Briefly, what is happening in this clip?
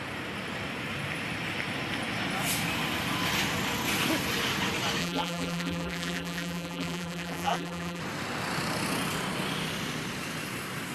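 Road traffic on a city avenue.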